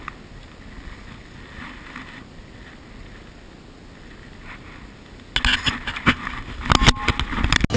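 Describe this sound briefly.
Splashing and handling noise as a small zander is lifted from the water into an inflatable boat and unhooked, in a few short swells.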